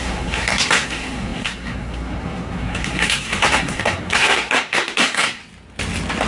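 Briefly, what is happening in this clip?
Bubble wrap and plastic wrapping crinkling and crackling in irregular bursts as a taped parcel is unwrapped by hand.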